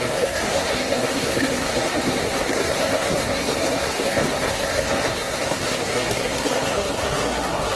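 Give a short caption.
Shallow muddy stream rushing over small rapids, a steady sound of running water.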